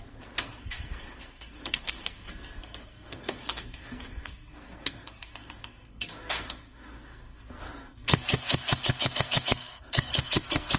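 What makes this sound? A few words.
airsoft gun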